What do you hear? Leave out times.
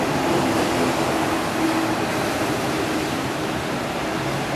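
Passenger coaches of a non-stop train rushing past the platform at speed: a steady roar of wheels on rail and rushing air, with a faint hum beneath.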